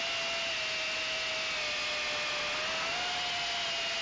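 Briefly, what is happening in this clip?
Quadcopter motors and propellers whining close to the onboard camera, a steady pitched hum that rises briefly in pitch several times as the drone speeds up.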